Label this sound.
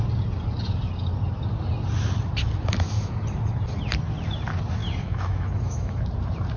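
bird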